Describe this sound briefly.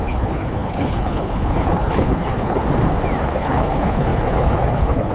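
City street traffic.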